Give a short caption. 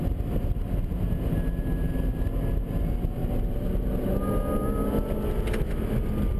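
Supercharged C6 Corvette V8 heard from inside the cabin, driven hard through an autocross course. Its revs climb and drop again and again as the throttle is opened and closed. Several climbs break off sharply at the top.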